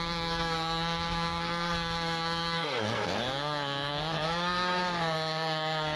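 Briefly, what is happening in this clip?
Stihl MS 381 two-stroke chainsaw cutting into the base of a teak trunk at high revs.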